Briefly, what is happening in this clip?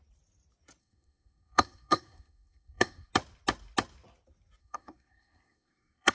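Steel hammer driving nails into a wooden rung of a pole ladder.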